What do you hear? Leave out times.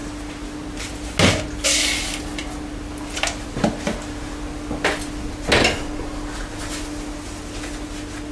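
Kitchen utensils and cookware being handled while a biscuit base is pressed into a cake tin.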